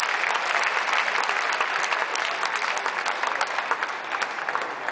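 Spectators in an arena clapping after a table tennis point, the applause thinning out gradually toward the end.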